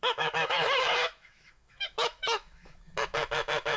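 Domestic white geese honking loudly in quick runs of calls: a burst in the first second, a few honks around two seconds in, and another run near the end.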